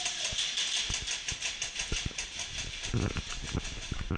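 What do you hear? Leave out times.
Airsoft gun firing a long full-auto burst.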